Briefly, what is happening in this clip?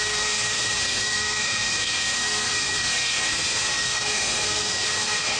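Mazak Nexus 700D-II vertical machining centre milling metal with a small-diameter end mill at high spindle speed: a steady hiss with thin, steady high-pitched whine tones.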